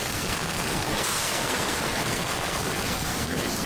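Overhead garden sprinkler's water pattering on foliage as an even, rain-like hiss, briefly louder and brighter about a second in.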